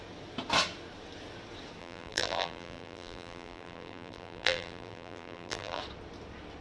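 Clinks and knocks of metal utensils against a cooking pot as raw chicken pieces are tipped into the masala: about five sharp strikes, the loudest about one second and four and a half seconds in.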